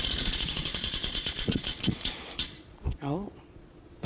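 Tabletop prize wheel spinning down, its pointer ticking rapidly against the pegs around the rim: about a dozen clicks a second at first, slowing and stopping about two and a half seconds in. A brief faint voice sound follows.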